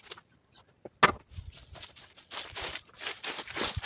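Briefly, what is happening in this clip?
Broom sweeping dry straw and dirt: a run of faint, short scratchy strokes.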